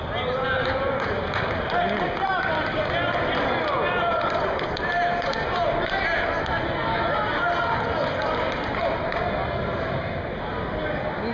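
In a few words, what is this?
whistle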